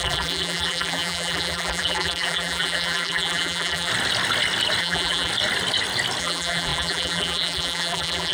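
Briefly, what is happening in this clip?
Steady running or splashing water with a faint low hum under it.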